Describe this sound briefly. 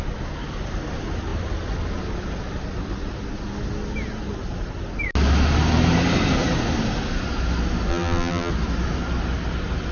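Road traffic at a city intersection: a steady rumble of cars and buses passing.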